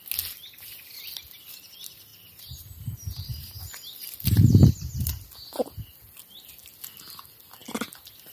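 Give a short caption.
A juvenile vervet monkey plucking and chewing fresh grass, with scattered rustling and crunching, while small birds chirp throughout.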